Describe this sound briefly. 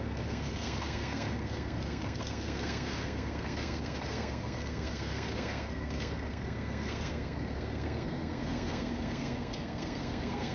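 JCB 3DX Xtra backhoe loader's diesel engine running steadily while the backhoe bucket digs into gravelly soil, with many short scrapes and clatters of stone.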